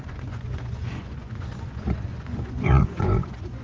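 Domestic pig grunting twice in quick succession about three seconds in, over a low steady background.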